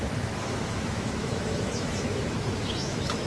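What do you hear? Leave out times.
Outdoor ambience: a handful of short, high bird chirps now and then over a steady low rumble and a faint steady hum.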